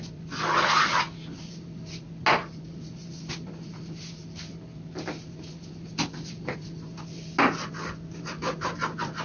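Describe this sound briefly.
Kitchen utensil handling.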